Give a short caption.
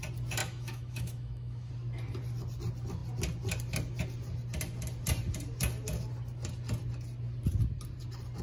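Fingers and nails scraping and picking old silicone caulk off a stainless steel sink rim: irregular small clicks and scratches, with a steady low hum underneath.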